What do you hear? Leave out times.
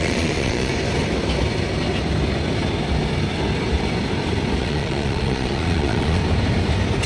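Indian Railways goods train of open-top freight wagons rolling past close by: a steady heavy rumble with scattered clicks of wheels over rail joints.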